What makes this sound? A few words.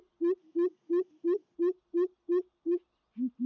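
coucal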